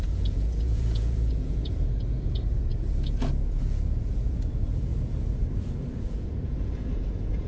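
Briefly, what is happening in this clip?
Car cabin noise while driving slowly: a steady low rumble of engine and tyres.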